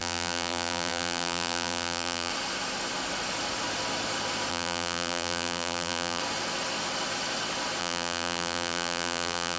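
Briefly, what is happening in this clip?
Cadillac's LS-series V8 engine idling steadily under the open hood: an even low hum with a broad hiss over it, unchanging throughout.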